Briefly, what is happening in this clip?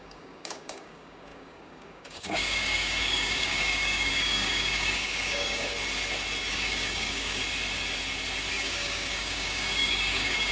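Small metal lathe running and cutting a brass tube held in its chuck.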